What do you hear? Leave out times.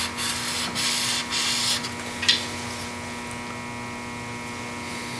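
Steel chisel in a honing jig rubbed back and forth on a fine DMT diamond sharpening stone.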